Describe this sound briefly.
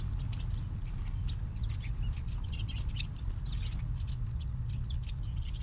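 Many small songbirds chirping and twittering in short, high calls over a steady low rumble.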